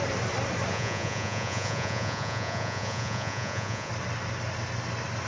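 New Holland 8070 combine harvester running steadily while it cuts wheat: a constant low engine hum under the hiss of its threshing machinery, growing slightly fainter as it moves away.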